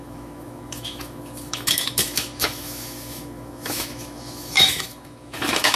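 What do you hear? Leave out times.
Plastic wrap and paper crinkling as they are handled. After a short break, dry slices of herbal root and dried jujubes are dropped into an empty slow-cooker crock, with scattered light clicks and clatters. A steady low hum runs under the clicks.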